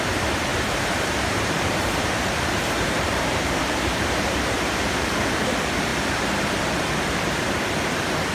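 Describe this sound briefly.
A steady, even rush of water.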